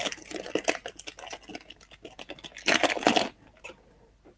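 Foil trading-card pack wrapper crinkling and tearing as it is pulled open by hand. Dense crackling at first, then a louder burst of crinkling about three seconds in.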